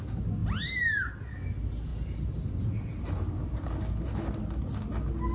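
Newborn kitten mewing once about half a second in, a short high cry that rises and falls in pitch, over a steady low background hum.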